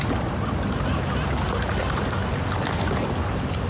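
Water slapping around moored gondolas, over a steady low rumble of wind, with scattered light knocks.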